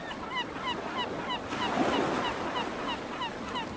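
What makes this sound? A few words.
ocean waves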